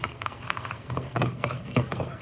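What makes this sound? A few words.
spoon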